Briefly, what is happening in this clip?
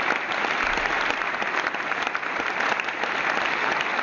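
Audience applauding.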